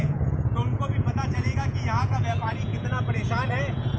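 Voices talking indistinctly over a steady low rumble of road traffic and engines.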